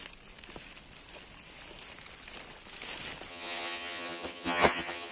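Rustling and crackling of someone moving through forest undergrowth and leaf litter, faint at first and growing louder, with a sharp crack about four and a half seconds in.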